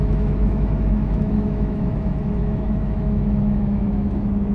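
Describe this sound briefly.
Scania Citywide diesel-electric hybrid bus, with a 9.3-litre DC09 engine, heard from inside the passenger cabin as it pulls away and accelerates.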